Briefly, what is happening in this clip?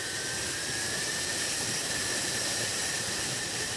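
Sport motorcycle on the move, heard from a camera on the bike: steady wind rush mixed with engine whine.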